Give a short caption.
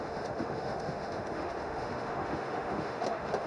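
Steady rush of wind and tyre noise picked up by a camera on a road bike's handlebar while riding in a racing pack.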